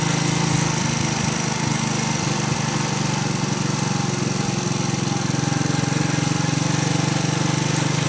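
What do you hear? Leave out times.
Motorcycle engine running steadily while riding.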